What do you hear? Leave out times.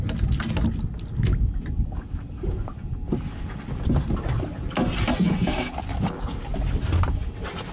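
Irregular knocks and clatter on a small fishing boat's deck over a steady low rumble of wind and water.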